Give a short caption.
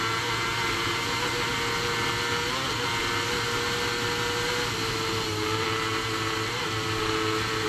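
Supersport racing motorcycle engine held at high revs at full speed, with wind rushing over the onboard microphone.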